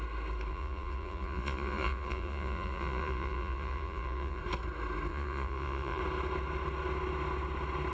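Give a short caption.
Motorcycle engine running at road speed, its pitch drifting slowly up and down, under heavy wind rumble on the microphone.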